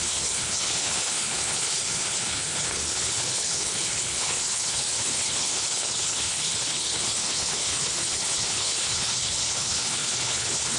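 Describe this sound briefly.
Chopped beetroot, carrots, onion and tomato frying and sizzling in an aluminium pot while being stirred with a wooden spoon, a steady hiss with faint clicks of the spoon.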